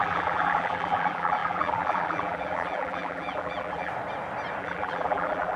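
Steady outdoor background noise of distant traffic, with a quick run of short, high chirps from about one to three seconds in.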